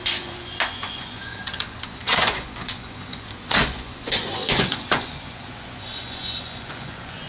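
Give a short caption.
Irregular sharp clicks and taps of a small screwdriver and tiny screws against a laptop's plastic screen bezel as the bezel screws are taken out.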